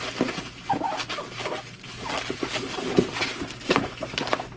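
Hands rummaging inside a cardboard box: an irregular run of rustles, scrapes and crackles as the packing and its contents are moved against the cardboard.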